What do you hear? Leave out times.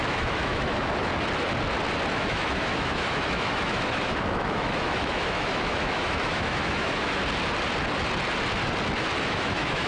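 Loud, steady wind rush buffeting the microphone of a Yamaha XT600E on the move at cruising speed, mixed with the motorcycle's running noise.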